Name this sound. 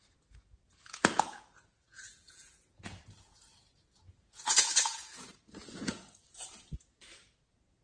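glitter pouring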